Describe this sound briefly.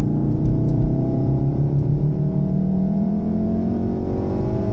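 Volkswagen Golf 7 R's turbocharged 2.0-litre four-cylinder heard from inside the cabin at track speed.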